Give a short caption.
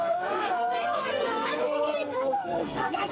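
Several women crying out and lamenting at once in grief, their overlapping voices rising and falling in long, high, wavering wails over chatter.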